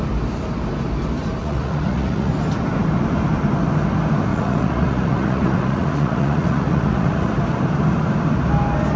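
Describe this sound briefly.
Tokyo Metro Ginza Line 1000-series subway train running, heard from inside the car.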